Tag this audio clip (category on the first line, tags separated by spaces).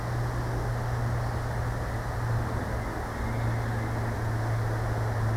Soundscapes > Nature
meadow natural-soundscape raspberry-pi field-recording alice-holt-forest soundscape phenological-recording nature